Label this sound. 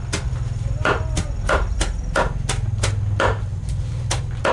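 chopping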